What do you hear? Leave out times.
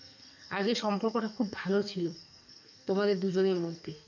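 Steady, high-pitched chirring of insects runs unbroken underneath, with a woman talking in Bengali over it, her voice the loudest sound.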